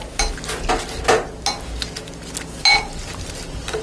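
A spoon stirring dried anchovies through a wet soy-sauce and chili-flake seasoning in a glass bowl, with a series of soft knocks against the bowl. The loudest is a ringing clink of spoon on glass about three seconds in.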